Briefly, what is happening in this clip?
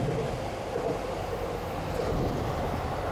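JR Chuo Line E233-0 series electric train passing at close range: loud running noise of wheels on rail with repeated clacks.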